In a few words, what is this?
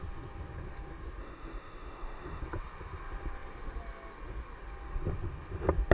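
knocks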